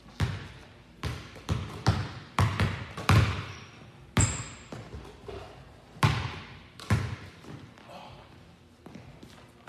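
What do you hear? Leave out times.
Basketballs bouncing on a hardwood gym floor during dribbling drills.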